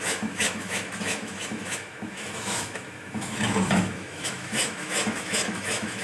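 Silicone spatula stirring and scraping caramel cream sauce around a nonstick pan as it bubbles on the flame, a run of quick, irregular scrapes.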